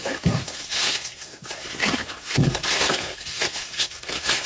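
Clear plastic wrap crinkling and rustling as a stack of paperback books is handled and shifted, with a soft thump from the books about two seconds in.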